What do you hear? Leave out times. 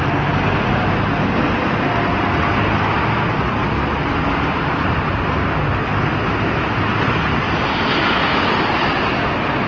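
Heavy rain mixed with hail pouring down on wet pavement and parked cars, a steady dense hiss.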